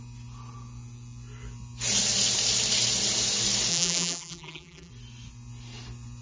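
Sink tap turned on and water running steadily for about two and a half seconds, starting about one and a half seconds in, then shut off.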